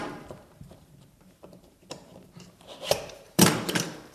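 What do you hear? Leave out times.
Bar clamps being released and pulled off a wooden door frame: a few sharp clicks, knocks and clatters.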